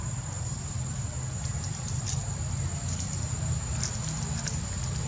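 Outdoor background noise: a steady low-pitched noise and a constant thin high whine, with a few scattered small clicks and crackles.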